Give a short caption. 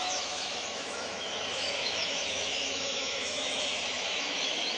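Several caged coleiros (double-collared seedeaters) singing at once, many short overlapping chirps and trills over a steady background noise.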